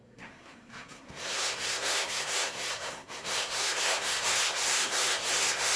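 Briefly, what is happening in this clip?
Hand-sanding the bottom of a foam surfboard blank with a sanding block to shape channels.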